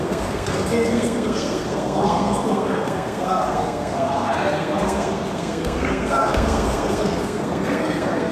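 Many voices talking at once in a large hall, a steady crowd murmur, with light slaps of bare feet stepping on a wrestling mat and a couple of dull thumps about five and a half seconds in.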